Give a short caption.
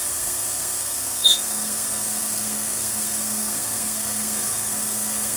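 Tormach CNC mill's spindle turning a quarter-inch three-flute flat end mill at 6,500 RPM through a finishing pass on a counterbore, with coolant spraying as a steady hiss.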